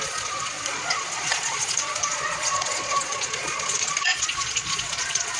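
Spinach pakoras (gram-flour batter fritters) frying in hot oil in a frying pan: a steady sizzle full of small crackles as more batter is dropped in. One sharp click stands out about four seconds in.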